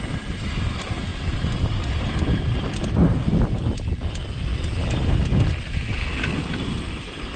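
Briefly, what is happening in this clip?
Downhill mountain bike riding fast over a dirt trail: wind buffeting the camera microphone over the rumble of tyres on dirt and the rattle of the bike, with a few sharper knocks.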